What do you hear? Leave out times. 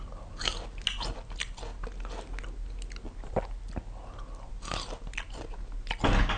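Close-up chewing of sour pickled fruit, small pickled grapes in chili salt, with irregular wet crunching and biting clicks.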